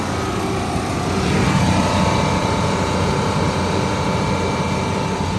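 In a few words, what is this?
diesel generator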